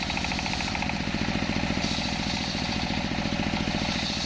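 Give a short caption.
Belt-driven table circular saw ripping lengthwise through a jackfruit log, its motor running steadily under load with a dense rattling whine.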